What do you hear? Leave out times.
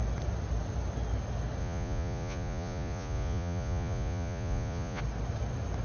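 Steady, high-pitched chorus of insects, the kind of late-summer chirring of crickets heard under trees.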